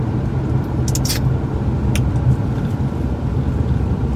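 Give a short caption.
Car driving along a road, heard from inside the cabin: a steady low engine and tyre rumble.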